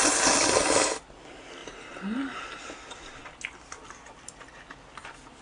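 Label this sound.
noodle slurping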